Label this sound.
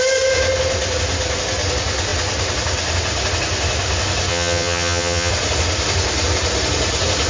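steam locomotive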